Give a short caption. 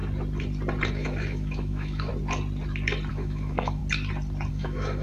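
Wet, sticky crackling and squishing of fingers tearing apart a whole chicken soaked in thick curry gravy, many small irregular clicks over a steady low hum.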